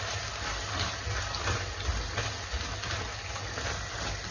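Minced meat sizzling with a soft, steady hiss in a frying pan as a silicone spatula stirs it, with a few light taps and scrapes.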